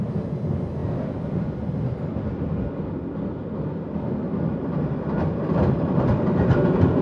Soundscapes > Urban
A cable car goes by going down a hill in San Francisco, then shortly after another one goes by going up the hill. Also some random traffic.
cable, cable-car, field-recording, outside, rail, street, train, transportation, urban